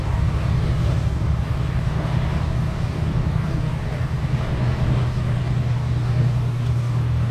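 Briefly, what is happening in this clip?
Cummins ISL9 diesel of a New Flyer Xcelsior XD40 city bus heard from inside the passenger cabin while under way: a steady low engine drone mixed with road noise and light rattles.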